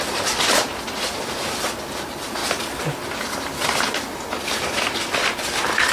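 Black nylon rod sleeve being handled and pulled open, its fabric rustling and brushing in irregular strokes.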